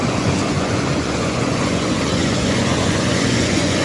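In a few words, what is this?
stream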